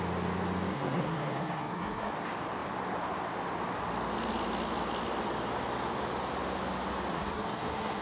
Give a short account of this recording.
Sounds of passing traffic from footpath inside roundabout at junction 29 of the M1 motorway